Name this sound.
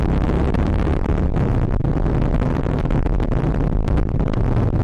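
motorcycle engine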